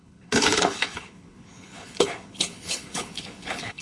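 A loud clatter about half a second in, as the plastic cutting board is set down, then a metal utensil scraping and clicking against a ceramic bowl as tuna salad is stirred.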